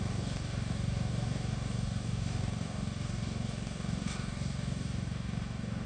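Small engine of a riding lawn mower running steadily at an even pace while it pulls a loaded wagon.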